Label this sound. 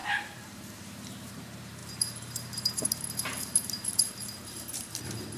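dog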